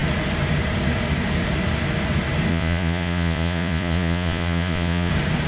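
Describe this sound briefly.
Boeing 787-8 cabin noise during the takeoff roll: the Rolls-Royce Trent 1000 engines at takeoff power over a steady low rumble, heard from inside the cabin. A few steady whining tones sit above the rumble.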